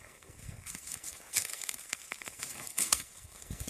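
A horse stepping over and through dead birch branches and brush: twigs crackling and snapping under its hooves, with a few dull hoof thuds.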